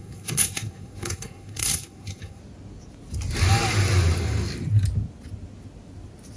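Handling of a 3D printer's plastic cable drag chain and X carriage: a few light plastic clicks, then about two seconds of sliding, rattling noise as the carriage is pushed along its rail and the chain links flex.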